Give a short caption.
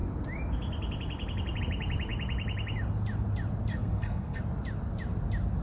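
A songbird singing: a few short rising notes.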